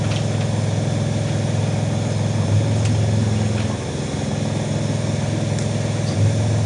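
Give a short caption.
Pav buns toasting in butter in a pan, sizzling faintly under a steady low mechanical hum, with a few faint ticks.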